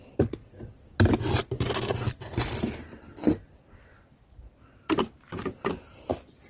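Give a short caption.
Handling noises from a small potted plant's pot: scattered knocks and clicks with scraping and rustling as it is lifted out of a plastic tray and set down and shifted on a wooden table.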